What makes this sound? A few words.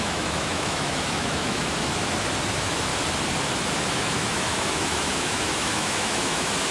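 waterfall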